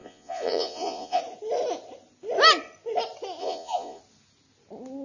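Baby laughing in a run of short giggling bursts, with one loud high squeal of laughter about two and a half seconds in.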